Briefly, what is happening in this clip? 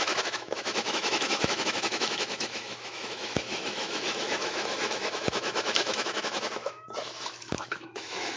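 Water splashing and sloshing as a gold pan of river gravel and black sand is dunked, stirred by hand and swirled in a tub of water to wash the material down.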